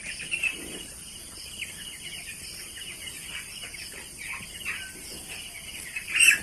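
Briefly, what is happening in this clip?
A large flock of young broiler chickens calling all at once in a dense, continuous chatter of high, short calls.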